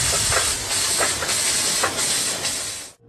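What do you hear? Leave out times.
Loud, steady hissing in several stretches that start and stop abruptly.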